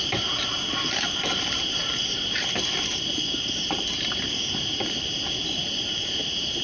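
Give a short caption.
Insect chorus at night: a steady high-pitched buzz at two pitches, one high and one very high, with scattered faint clicks and rustles.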